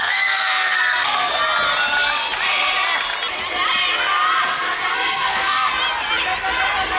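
Girls' high voices shouting and calling out across an indoor futsal court during play, with players' feet running on the wooden floor.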